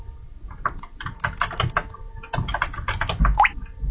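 Computer keyboard being typed on: a quick, uneven run of faint key clicks with brief pauses between groups.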